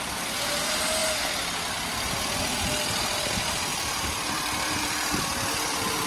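A 2019 Citroen C3's engine running at idle as the car rolls slowly forward under its own power, with a few faint low knocks.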